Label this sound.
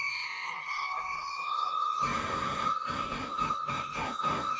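fire truck siren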